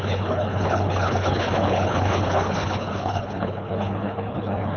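Crawler bulldozer's diesel engine running steadily under load as the blade pushes a heap of wet soil.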